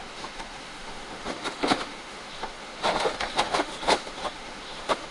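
Irregular sharp clicks and knocks, bunched together near the middle, with a few faint bird chirps.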